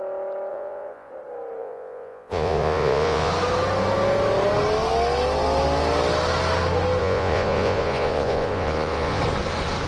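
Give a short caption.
Bi-supercharged BMW M5 V10 accelerating hard.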